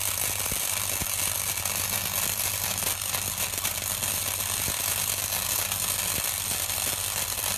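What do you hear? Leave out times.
Flux-core wire welding arc from a Sealey Mighty MIG100 gasless welder laying a bead on 3.5 mm steel at maximum current: a loud, steady crackle with scattered sharper pops and a low hum under it.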